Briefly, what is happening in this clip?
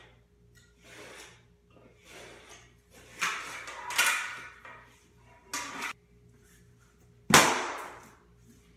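Utility knife scoring a LifeProof vinyl floor plank along a speed square.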